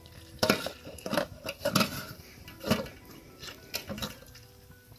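A large metal basin clattering with a series of irregular knocks as tomatoes are handled and washed in it under water poured from a plastic jug.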